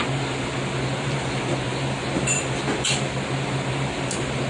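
Eating sounds from picking and eating snow crab legs: a few short, sharp clicks and cracks, the loudest about three seconds in, over a steady low hum.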